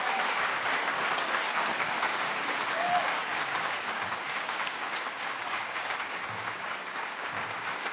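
Audience applauding steadily, the clapping easing slightly toward the end.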